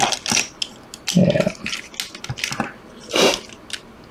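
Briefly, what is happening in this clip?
Plastic parts of a 1/12-scale Sentinel VR-052T Ray action figure clicking and scraping as they are handled and worked into place, in irregular small clicks and rustles.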